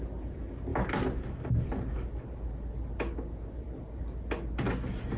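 Scattered small plastic clicks and taps as a plastic hose clip is fitted onto the edge of an xTool M1 laser machine's enclosure, with one dull thump a little under one and a half seconds in.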